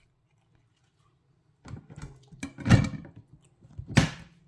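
A person eating close to the microphone: after a quiet start, a run of short chewing and mouth noises, with the loudest near the middle and another sharp one about four seconds in.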